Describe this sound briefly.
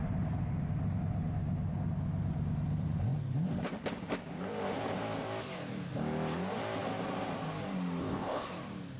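Twin-turbo 383 stroker V8 of a 1990 Chevrolet pickup doing a burnout.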